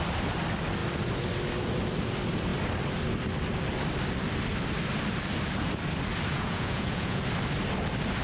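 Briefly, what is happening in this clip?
Yamaha VMAX 1700's V4 engine running steadily at highway cruising speed, heavily mixed with wind rushing over the microphone.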